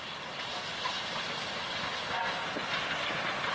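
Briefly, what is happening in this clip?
LSWR T9 class 4-4-0 steam locomotive drawing nearer with its train, the noise of its running and its wheels on the rails growing steadily louder.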